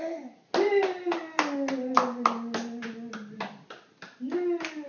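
Hands clapping in a steady rhythm, about three claps a second, starting about half a second in. A voice sings long, slowly falling notes over the claps.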